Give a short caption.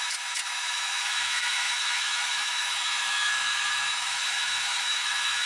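Shoe finishing machine running with a steady whine while the edge of a shoe's sole and heel is ground against its sanding wheel.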